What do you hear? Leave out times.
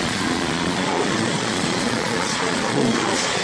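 Pressure-washer wand spraying water onto a snowmobile and its trailer: a loud, steady hiss of spray.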